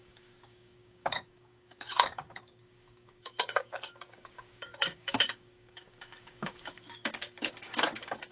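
Irregular clinks and knocks of a lava lamp's glass bottle and base being handled and set down, about ten in all, over a faint steady hum.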